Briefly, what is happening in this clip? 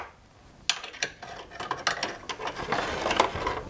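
Irregular clicks, knocks and scrapes of a hand tool and a plastic fuel tank being worked back into place on a Toro S200 snowblower.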